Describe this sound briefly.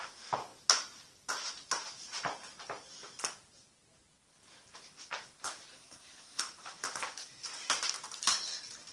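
A football being touched, tapped and bounced by bare feet, with feet slapping the floor.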